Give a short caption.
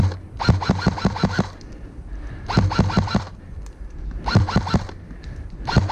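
Airsoft electric rifle fire: about eight short bursts of rapid clicking shots, spaced unevenly.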